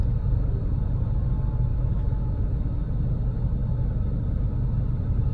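Steady low hum inside a stationary car's cabin.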